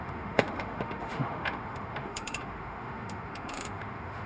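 Sharp metal clicks and clinks of a ratchet and socket being handled and fitted, the loudest about half a second in, with a quick run of three clicks past the middle and a brief jangle near the end.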